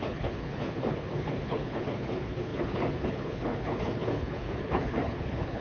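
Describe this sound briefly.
Konan Railway Owani Line two-car electric train heard from afar crossing a steel girder bridge: a steady rumble with the wheels clicking irregularly over the rail joints.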